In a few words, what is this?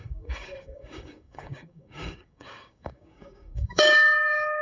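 bell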